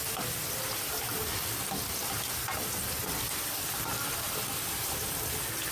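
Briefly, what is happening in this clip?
Sliced button mushrooms frying gently in oil in a non-stick pan on low heat, browning slowly. It makes a soft steady sizzle with scattered crackles and pops.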